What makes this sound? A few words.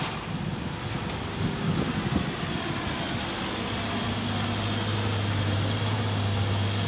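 mini excavator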